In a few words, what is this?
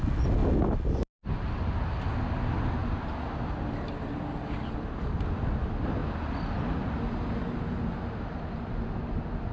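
wind noise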